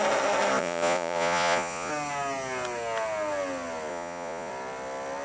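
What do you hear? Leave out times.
Small brushed DC can motor spinning unloaded under pulse-width-modulated drive, with a whine whose pitch follows its speed.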